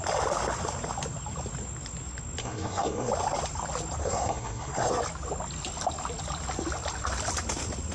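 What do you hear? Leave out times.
Riverbank ambience.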